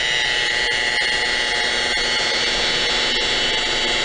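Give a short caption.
DeWalt electric buffer running steadily with a high-pitched whine as its pad polishes an aluminum pontoon tube.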